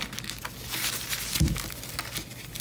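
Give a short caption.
Snap-off utility knife blade scraping and shaving a hardened marbled block of baking soda, chalk and calcium carbonate, in a run of gritty strokes as flakes crumble away.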